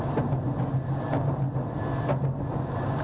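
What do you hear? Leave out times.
Tram running along its track, heard from inside the car: a steady low hum from the motors and wheels on the rails, with a few faint clicks.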